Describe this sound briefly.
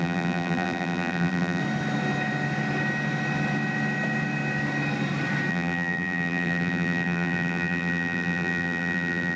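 Helicopter in flight heard from inside the cabin: a loud, steady engine and rotor drone with several constant high-pitched whines over it.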